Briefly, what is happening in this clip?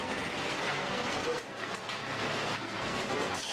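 Mahjong tiles clattering steadily at the tables, with a murmur of voices underneath.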